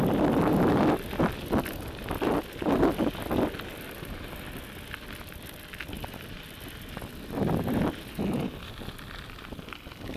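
Wind buffeting the microphone in gusts over a steady low rumble, with louder surges near the start, about a third of the way in, and twice near the end.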